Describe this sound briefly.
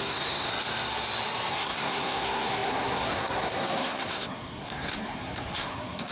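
Arc welding on steel exhaust pipe under a truck.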